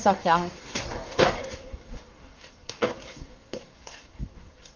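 A metal utensil clanking and scraping against a frying pan as pasta is tossed in its sauce, with some sizzling. There are a few sharp knocks with a ringing tone, the loudest about one and a half seconds in and others near three and nearly four seconds in.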